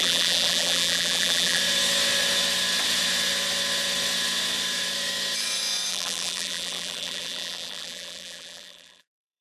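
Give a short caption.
Accu-Systems 2S CNC panel saw's circular blade running and cutting an edge-glued wooden panel: a steady machine hum and high whine with sawing hiss.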